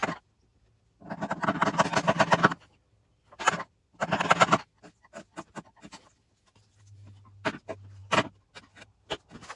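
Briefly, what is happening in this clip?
Wooden mallet driving a chisel into a timber beam to cut a joint: two quick runs of rapid blows.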